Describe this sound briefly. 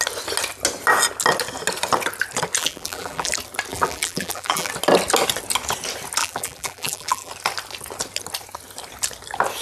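People eating a meal: chopsticks and spoons clicking irregularly against ceramic bowls and plates, mixed with chewing.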